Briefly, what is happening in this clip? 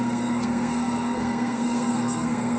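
Ankarsrum Assistent stand mixer running steadily with its dough hook, the motor turning the stainless bowl as bread dough is kneaded: a steady low hum.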